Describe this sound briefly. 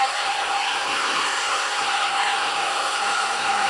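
Battery-powered Sonic 'Suzy' desktop vacuum cleaner switched on.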